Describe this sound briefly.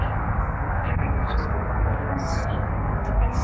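Birds chirping in short, scattered calls over a steady hum of city traffic.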